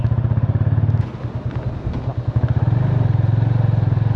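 Motorcycle engine running with a low, steady firing pulse. It drops back about a second in and comes up louder again near the three-second mark.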